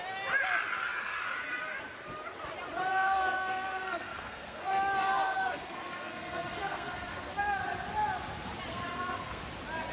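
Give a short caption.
Indoor water park ambience.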